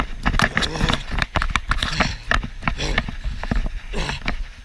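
A person running fast on grass with the camera in hand: quick, irregular footfall thuds and handling knocks, several a second, with short bits of voice, breath or cries, between them.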